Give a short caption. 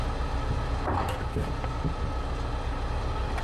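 Steady low rumble of an idling vehicle engine.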